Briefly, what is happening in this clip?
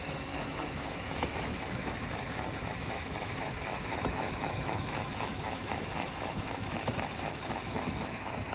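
Stone crusher machinery running: a steady mechanical din with a fine rhythmic pulse and a steady hum under it.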